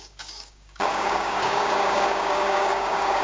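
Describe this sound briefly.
A whisk beats quickly against a stainless steel saucepan of glaze.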